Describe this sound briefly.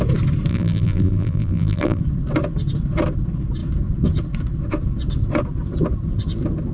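Steady low rumble of background noise with scattered sharp clicks and scratchy rustles, and a few faint, brief high chirps.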